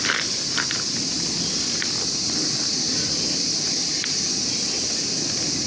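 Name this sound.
handling noise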